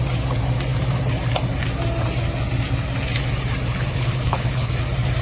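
Hino Profia F17E V8 diesel truck engine running steadily at low revs, a deep even hum.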